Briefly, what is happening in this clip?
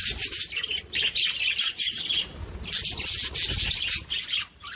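Small cage birds chirping and twittering in rapid, high, overlapping calls.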